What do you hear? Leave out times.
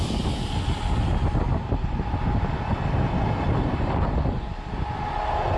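Heavy diesel truck running close by with a dense low rumble.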